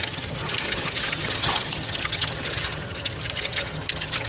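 Light crackling and rustling of leaves and grass as monkeys move and groom in the undergrowth: scattered small ticks and snaps, one sharper snap about four seconds in, over a steady faint high-pitched tone.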